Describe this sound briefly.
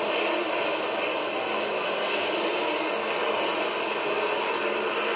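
A pack of winged sprintcars' V8 engines running flat out around a dirt oval, one continuous blended engine noise. The sound is muffled and low-fidelity, as from an old VHS tape.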